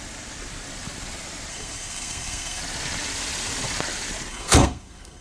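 2012 Chevrolet Impala's 3.6-litre V6 idling, with a light click about three and a half seconds in, then a single loud bang about four and a half seconds in as the hood is slammed shut.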